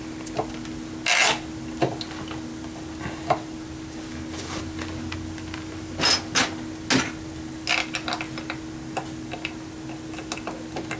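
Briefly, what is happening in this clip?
Scattered sharp metallic clicks and clinks of bolts and a hand tool as bolts are started into a transmission cover on a Harley-Davidson. A steady low hum runs underneath.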